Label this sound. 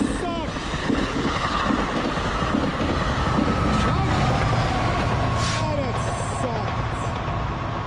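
passenger train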